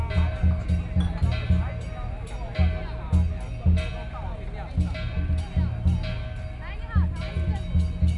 Taipei, Taiwan - Protest
Proposed by the masses are gathering in, Sony PCM D50 + Soundman OKM II
Taipei City, Taiwan, 18 August 2013